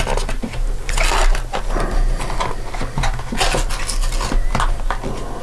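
Glued-shut cardboard baseball card box being torn apart by hand: irregular tearing, crackling and rustling of paperboard.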